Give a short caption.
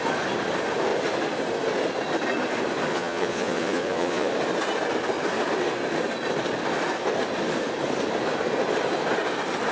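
Coal hopper cars of a freight train passing close at about 60 mph: a steady, loud rumble and clatter of steel wheels on the rails that keeps on without a break.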